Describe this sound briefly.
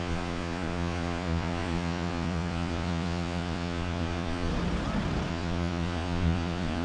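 Road traffic with heavy vehicle engines.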